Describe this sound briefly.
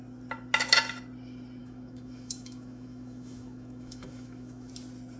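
Kitchen utensils knocking and clinking against dishes while taco fillings are served.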